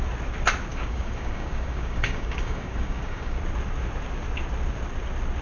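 King crab leg shell cracking as it is cut open with kitchen shears: two sharp snaps about a half and two seconds in, then a few fainter clicks, over a steady low hum.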